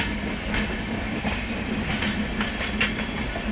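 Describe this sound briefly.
Passenger train coaches rolling over the track, heard from inside a coach: the wheels clatter over rail joints and points, with frequent sharp, irregular knocks over a steady low hum.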